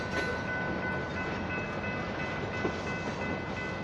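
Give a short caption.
A freight train of tank cars rolls past with a steady rumble, its wheels knocking now and then over the rail joints. The railroad crossing's signal bells ring steadily over it.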